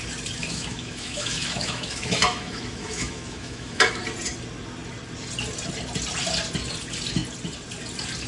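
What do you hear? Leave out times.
Kitchen tap running into a sink while hands are washed, with a few short knocks.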